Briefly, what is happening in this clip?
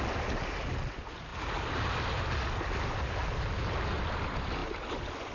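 Wind buffeting the microphone.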